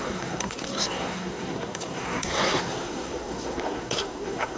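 A person eating spaghetti: a few light clicks of a fork against a plate, and quiet chewing.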